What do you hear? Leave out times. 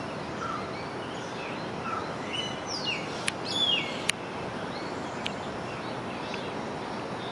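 Birds calling.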